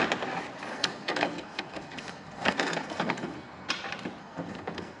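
Aluminum-coated radiator grille screen being pushed and worked by hand up into the plastic ducting behind a C8 Corvette's front bumper: irregular clicks, taps and scraping of the metal mesh against plastic, with a sharper click about three and a half seconds in.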